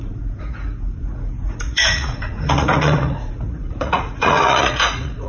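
A skillet and utensil clattering against the stove and plate: a sharp metal clank about two seconds in, then a longer clatter about four and a half seconds in.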